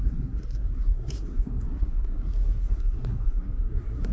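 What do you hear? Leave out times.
L405 Range Rover crawling forward off-road in low range with the mud-and-ruts terrain setting: a steady low engine and drivetrain rumble, with scattered clicks and knocks and a few short hisses.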